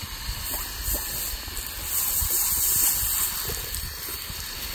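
Garden hose spraying water, a steady hiss with spatter on a dog's coat and the grass, a little louder in the middle.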